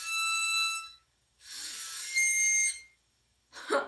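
Two high, breathy notes blown on a tiny mini harmonica, each about a second long, the second jumping higher partway through. A short breathy vocal sound follows near the end.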